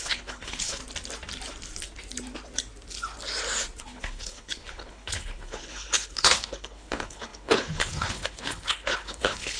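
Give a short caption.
Close-miked eating sounds: a person chewing a mouthful of rice and curry, with many short wet smacks and clicks from the mouth, along with fingers squishing and mixing rice and dal on a plate.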